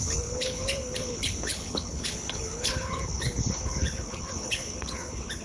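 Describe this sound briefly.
Outdoor evening ambience.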